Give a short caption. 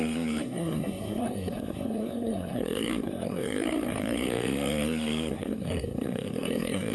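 Yamaha sport ATV engine under hard riding, its pitch climbing and dropping again and again as the throttle is opened and backed off.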